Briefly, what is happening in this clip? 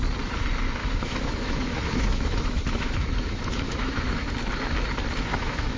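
Mountain bike riding down a dry dirt and gravel singletrack: tyres rolling over loose rock, with scattered clicks and rattles from the bike over bumps, under a steady wind rumble on the camera's microphone.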